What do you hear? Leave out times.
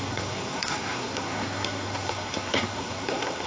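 A few faint, sharp clicks and taps spread through the stretch over a steady low hum.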